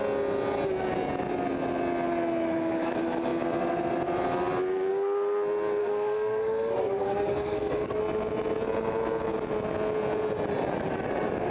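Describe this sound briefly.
Sport motorcycle engine heard from onboard at speed, its note rising and falling with throttle and speed.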